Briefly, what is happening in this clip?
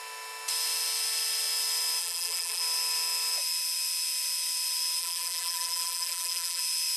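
Radial arm drill running, its twist drill cutting into a steel block with a steady high whine and hiss; the machinist says the bit is going blunt.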